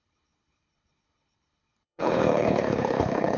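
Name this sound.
chainsaw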